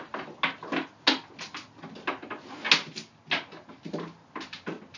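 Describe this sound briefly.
Mahjong tiles clacking as players draw, set down and discard them on the felt table and against other tiles.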